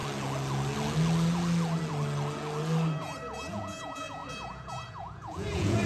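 A siren yelping in fast rising-and-falling sweeps, about three to four a second, over demolition derby cars' engines revving. The siren stops about five and a half seconds in, and the engines grow louder.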